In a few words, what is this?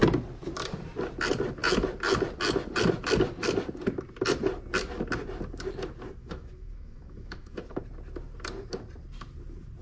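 ratchet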